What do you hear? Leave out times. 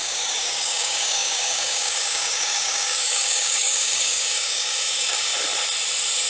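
Paint spray gun hissing steadily as it sprays black paint onto a small two-stroke engine's recoil starter cover.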